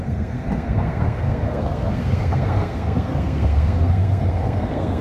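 Wind buffeting the microphone in gusts, over the steady rush of river water.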